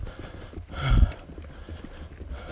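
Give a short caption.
Mountain bike ridden fast down a rough dirt-and-leaf trail: tyres rolling over the ground with irregular knocks and rattles as the bike hits rocks and roots.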